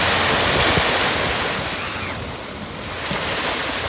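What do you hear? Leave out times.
Small sea waves breaking and washing up a sandy beach.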